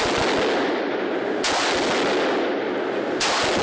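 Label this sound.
rifle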